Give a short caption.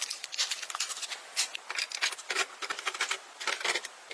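Dense run of small plastic clicks, taps and rustles: contact-lens blister packs handled and set into a clear acrylic drawer organiser, with its small drawers pulled open.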